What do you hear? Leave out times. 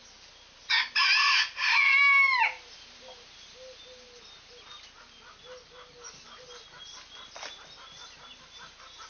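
A hen crowing like a rooster.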